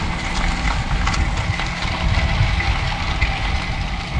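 Wind buffeting the microphone of a moving road bicycle, a steady low rumble with hiss above it.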